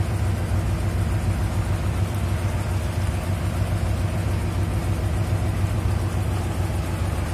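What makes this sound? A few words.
boat engine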